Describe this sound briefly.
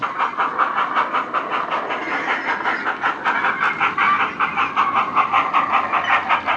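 Model LSWR Adams O2 tank engine's DCC steam sound (a Howes sound file on a LokSound 5 decoder, through a bass-enhanced speaker in the coal bunker) chuffing at a quick, even beat as the loco runs.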